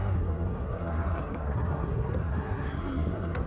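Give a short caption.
Steady low rumble of street traffic, with a few faint clicks.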